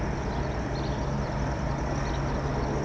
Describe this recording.
Ambiente el el campo de Vilanova. Gorriones, molinillo y una segadora. WLD